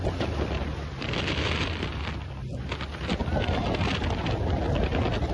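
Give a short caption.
Heavy wind buffeting on the microphone of a moving bike, with the steady drone of a motorbike engine running underneath.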